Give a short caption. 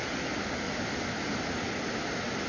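Steady, unbroken rush of water falling over a waterfall.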